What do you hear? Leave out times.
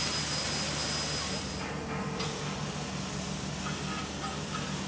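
Steady hiss and hum of metal-fabrication factory machinery, with a faint high whistle.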